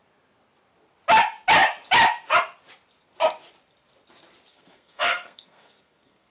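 Terrier-mix puppy barking in play: a quick run of four barks about a second in, then two single barks spaced out after it.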